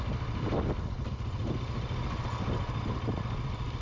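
Motorcycle running steadily while being ridden, heard from the rider's position as a loud, even low rumble.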